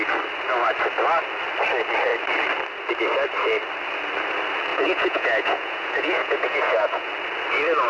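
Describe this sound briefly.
A Russian voice reading out a coded message, numbers and phonetic-alphabet words such as 'Семён', received on a shortwave radio. The voice is thin and narrow-band, with steady static behind it.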